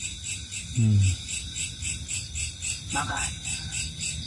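Night insects chirping in an even, high-pitched pulse of about three chirps a second over a steady high drone.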